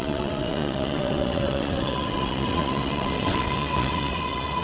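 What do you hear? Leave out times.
R142A subway train pulling into the station: wheels rumbling on the rails while the propulsion whine falls slowly in pitch as it brakes.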